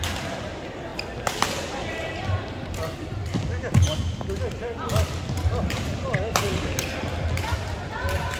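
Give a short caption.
Badminton rackets striking a shuttlecock in a large, echoing hall: sharp pops at irregular intervals during rallies, some from neighbouring courts.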